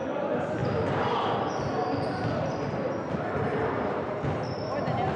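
Echoing gym sound of a youth basketball game: players and spectators calling out, a basketball bouncing on the hardwood floor, and short high sneaker squeaks on the court.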